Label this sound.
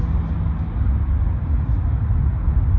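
background rumble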